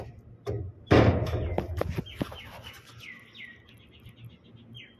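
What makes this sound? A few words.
spray bottle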